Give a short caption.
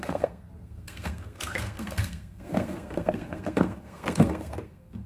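Small plastic toys and packaged toy sets being handled and lifted out of a fabric storage box.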